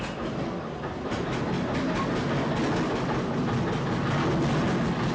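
Loud, steady rumbling noise with irregular clicking clatter through it, growing a little louder past the middle.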